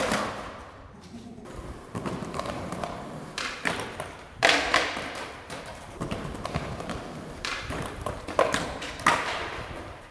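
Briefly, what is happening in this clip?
Skateboard tricks on concrete: a series of sharp wooden pops and board slaps from landings, with stretches of wheels rolling between them.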